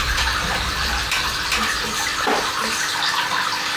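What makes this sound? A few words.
room noise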